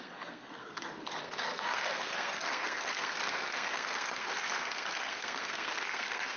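Theatre audience applauding mid-scene, the clapping building up about half a second in and then holding steady.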